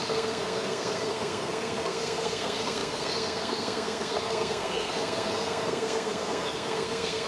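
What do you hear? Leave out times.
Outdoor countryside ambience: small birds giving short, high chirps again and again over a steady low background hum.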